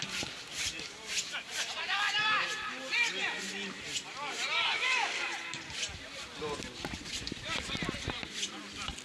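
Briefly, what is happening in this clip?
Footballers shouting and calling to each other on the pitch during open play, in several bouts, with the sharp thud of the ball being kicked now and then.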